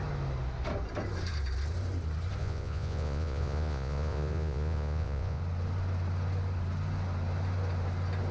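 1969 Chevrolet C60 dump truck's 427 big-block V8 running as the truck drives along a dirt track. The engine note dips about half a second in, with a couple of knocks, then holds steady.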